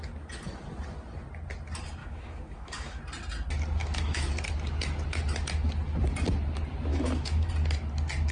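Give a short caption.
Scattered light clicks, taps and scrabbling from a kitten playing with a string toy, its paws and claws on a hard floor and a table, with a few sharper knocks.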